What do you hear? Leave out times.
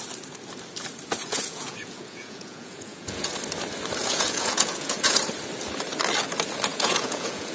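Aluminium foil crinkling and crackling as a foil-wrapped roasted leg of lamb is lifted and unwrapped, in many short sharp crackles.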